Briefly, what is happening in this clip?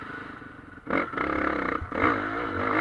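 Motocross bikes racing, engines revving up and down with the pitch rising and falling over and over, and sharp knocks now and then.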